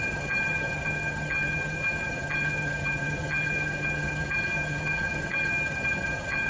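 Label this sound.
level crossing bell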